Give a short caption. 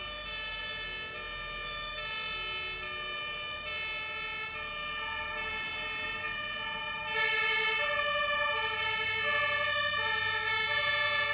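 Two-tone sirens of several fire engines sounding at once, their high-low calls overlapping out of step.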